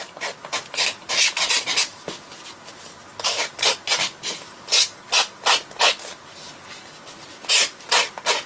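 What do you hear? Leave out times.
Wooden craft stick rubbed back and forth along the edge of a paper bookmark strip covered with a glued-on paper napkin, pressing the napkin edge down.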